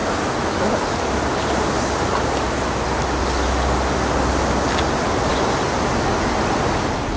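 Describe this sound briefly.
Steady rushing of the fast-flowing Aare river, an even noise without a break.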